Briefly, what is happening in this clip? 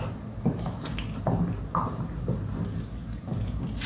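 Thick cornstarch-thickened sauce simmering in a pot as it is stirred with a spatula: soft wet pops, squelches and scrapes at uneven times.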